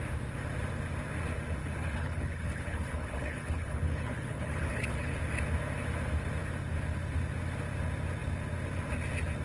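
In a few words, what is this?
motorcycle engine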